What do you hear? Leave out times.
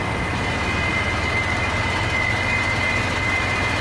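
Heavy diesel engine of a concrete mixer truck running steadily at idle.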